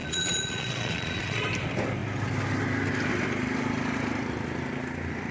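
Cycle-rickshaw bell rung once about half a second in and again near the end, over steady street traffic noise, with a motor vehicle's engine hum passing in the middle.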